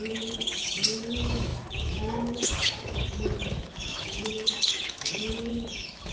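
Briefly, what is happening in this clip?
A flock of budgerigars chattering and chirping continuously while feeding.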